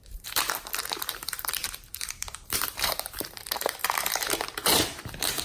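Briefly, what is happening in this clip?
Plastic piping bags of soft clay crinkling and crackling as fingers squeeze and work them, in two long spells with a brief near-silent pause between, and single clicks and soft tearing as the clay is pulled out.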